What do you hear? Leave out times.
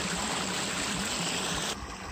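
Water spilling over a small concrete weir into a pool.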